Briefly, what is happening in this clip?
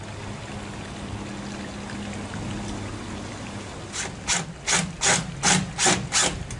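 Cordless drill driving screws into wooden framing boards in many short bursts.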